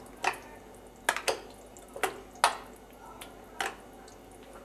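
Metal spoon stirring batter in a cut-glass bowl, clinking against the glass about six times at uneven intervals, with soft scraping in between.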